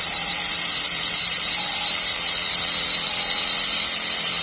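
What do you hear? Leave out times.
Steady hiss of a CNC gantry plasma cutter cutting steel plate.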